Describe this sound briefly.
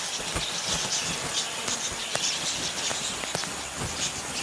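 Outdoor bush ambience: insects trilling steadily and birds chirping.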